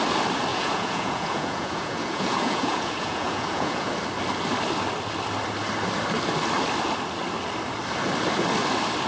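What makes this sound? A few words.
waves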